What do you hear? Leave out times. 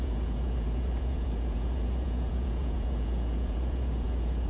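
Steady in-flight cabin noise of an Embraer 190SR's General Electric CF34 turbofans and airflow, heard inside the cabin by the wing, with a deep constant rumble under an even rush and a faint steady high whine.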